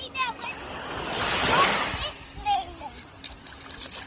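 A small wave washing up a sandy shore, swelling to its loudest a little before halfway and then drawing back. A young child's short high vocal squeals come just before and just after it.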